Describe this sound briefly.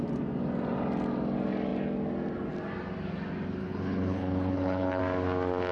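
A North American Harvard's radial engine and propeller make a low pass. The pitch drops steeply as it goes by.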